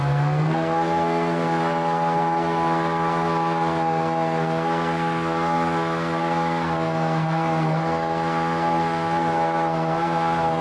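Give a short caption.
Small electric motor starting up.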